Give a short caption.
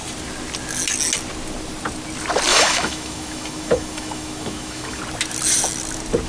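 Bass boat's bow-mounted electric trolling motor humming steadily.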